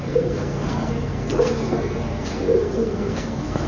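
A pigeon cooing: three short low coos about a second apart, over a steady low hum.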